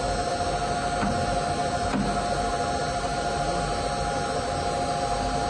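Steady machine hum holding one even pitch, with a single sharp click about two seconds in.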